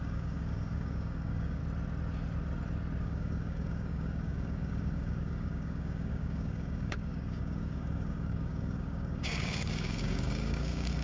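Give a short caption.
Engine-driven welding machine running steadily.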